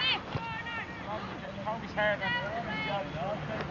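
Distant high-pitched shouts and calls of young players on a football pitch, coming one after another, over a low steady hum.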